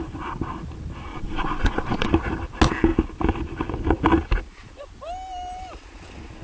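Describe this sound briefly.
Wind rushing over the camera microphone as a tandem paraglider launches.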